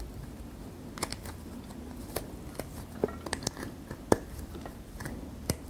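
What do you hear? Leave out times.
Fresh lime being peeled by hand close to the microphone.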